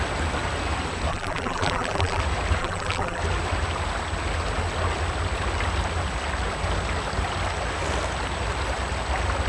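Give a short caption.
Steady rushing of a river flowing past the bank.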